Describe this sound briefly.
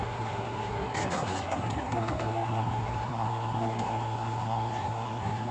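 Komatsu PC450 crawler excavator's six-cylinder diesel engine running steadily as the machine moves on its tracks, with a few sharp metallic knocks.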